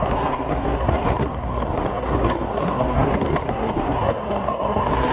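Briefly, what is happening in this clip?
Motorcycle engine running steadily under way, heard from on board over a steady rush of wind and tyre noise on a gravel road. Many small knocks and rattles come through the whole time.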